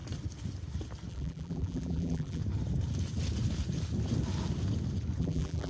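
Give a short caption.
Entry-level hardtail mountain bike rattling and clattering over a rough, leaf-covered trail on a fast descent, tyres crunching through dry leaves.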